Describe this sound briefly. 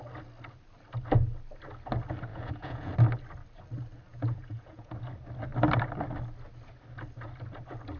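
Choppy sea waves slapping and knocking against a fishing kayak's hull, with irregular splashes and thumps over a low rumble.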